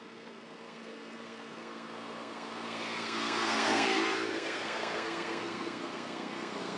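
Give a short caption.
A motor vehicle passing by.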